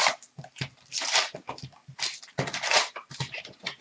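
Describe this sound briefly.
Cardboard box of hockey cards being opened and its foil-wrapped packs pulled out and stacked: a run of short, irregular rustles and scrapes of card and foil.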